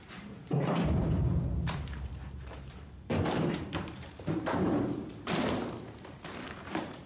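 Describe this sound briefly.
Heavy thuds and knocks from someone clambering over rubble and scrap.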